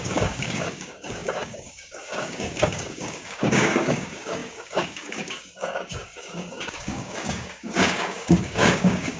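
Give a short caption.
Long poles scraping and jabbing at a compacted volcanic sand cliff face, with loose sand and grit coming down in irregular short rushes.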